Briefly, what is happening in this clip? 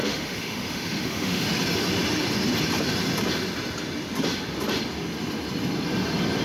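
Passenger coaches rolling past close by: a steady rumble of wheels on rails, with sharp clacks, often in close pairs, as each bogie's wheels cross the rail joints.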